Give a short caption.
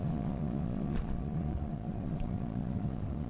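Supermarket background: a steady low rumble and hum, as from refrigerated display cases and air handling.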